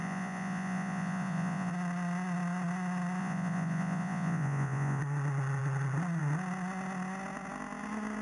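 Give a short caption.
Small nitro engine of a 1/8-scale RC buggy, heard up close from an onboard camera.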